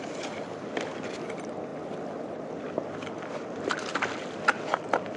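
Steady rush of wind and sea water at a concrete breakwater, with a handful of sharp clicks and knocks about three and a half seconds in.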